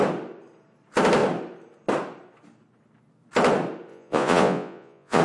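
M249 SAW light machine gun firing about six short bursts of full-auto 5.56 mm fire in quick succession, each burst ringing off in the reverberant indoor range before the next.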